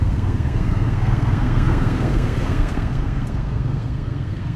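A motorbike's engine fading as it rides away after passing close by, over the low hum of motorbike traffic on the road.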